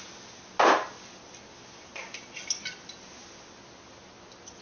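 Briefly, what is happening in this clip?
Hard objects set down on a wooden desk: a desk-phone handset and a drinking glass, giving three sharp knocks, the last the loudest, with soft rustling and small clicks in between.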